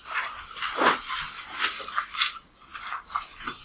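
Irregular light clicks and rustling, a few each second.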